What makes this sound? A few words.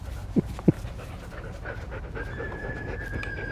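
dog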